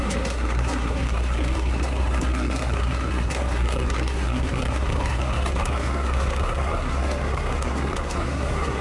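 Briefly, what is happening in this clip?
Fiatagri 100-90 tractor's diesel engine running under way, heard from the cab.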